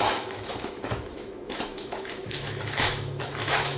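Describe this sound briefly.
Foil trading-card packs torn open and crinkled by hand, with the cards flicked and shuffled, in irregular bursts of crackling.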